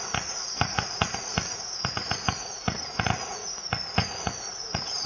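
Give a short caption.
Firework cake firing.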